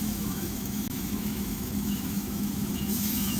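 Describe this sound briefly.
Thin slices of raw wagyu beef sizzling on a gas-fired yakiniku grill plate.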